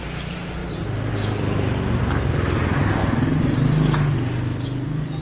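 A motor vehicle's engine hum passing by, growing louder to a peak about three and a half seconds in and then fading.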